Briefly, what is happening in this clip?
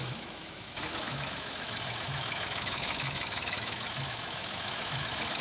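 Massey Ferguson 240 tractor's three-cylinder diesel engine running with a knocking diesel clatter as the tractor pushes soil with its rear blade.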